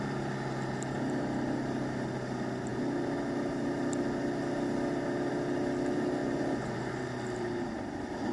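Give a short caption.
Formula Vee racing car's air-cooled Volkswagen flat-four engine running hard, heard onboard.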